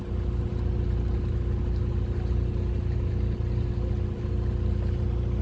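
Cobra 850 motorboat's engine running steadily under way at an even speed, a constant droning hum over the rush of water.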